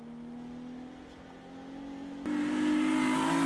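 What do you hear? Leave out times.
Nissan 350Z's 3.5-litre V6, fitted with an aftermarket air filter, engine map and exhaust, running at speed with a steady engine note.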